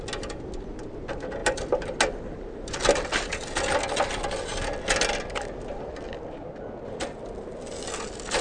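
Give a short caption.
Old roadster bicycle clicking and rattling as it is wheeled off and ridden away, in irregular bursts of quick clicks.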